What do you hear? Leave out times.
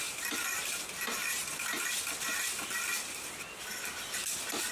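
Irregular metallic clicks and clinks from a hand-cranked coil-winding machine and its stepped former being worked while winding wire for a water pump motor's coils.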